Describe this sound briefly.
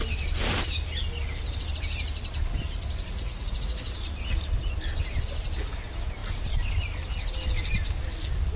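Cicada calling.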